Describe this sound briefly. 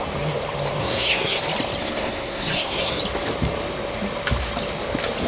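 Steady high-pitched insect drone, like crickets or cicadas, with a few faint short chirps scattered through it and a couple of soft low thumps late on.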